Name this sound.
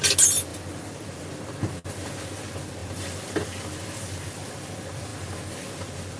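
kitchenware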